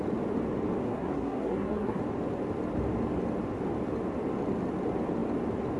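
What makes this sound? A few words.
background noise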